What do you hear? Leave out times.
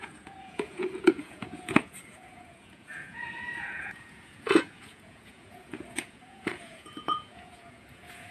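Chickens clucking and a rooster crowing, with several sharp clinks and knocks, the loudest sounds, from steel plates and utensils being handled.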